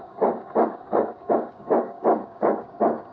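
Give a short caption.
Steam chuffs from the Wheeltappers sound file on a DCC sound decoder in a Hornby Britannia model locomotive, played through a speaker in the tender.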